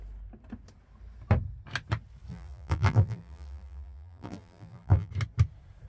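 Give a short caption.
Wooden campervan roof-locker doors being worked by hand.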